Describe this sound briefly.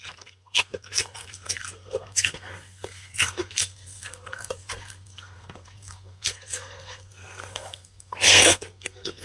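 A person chewing a mouthful of spicy instant noodles and rice eaten by hand, with a steady run of short wet mouth smacks.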